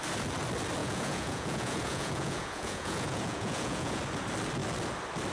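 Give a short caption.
Kerala temple-festival fireworks (vedikettu) going off in a rapid, continuous barrage.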